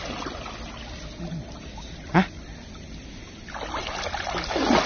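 Shallow river water sloshing and splashing around a man's legs as he wades in, with one short sharp sound about two and a half seconds in and heavier splashing near the end.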